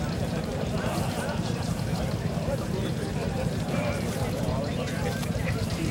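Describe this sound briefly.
Background chatter of several people talking, over a steady low rumble.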